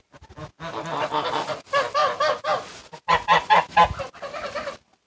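Several white domestic geese honking in quick runs of short calls. The calls are loudest from about two to four seconds in.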